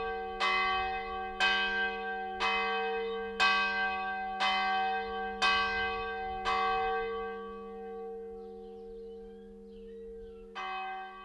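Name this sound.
church bell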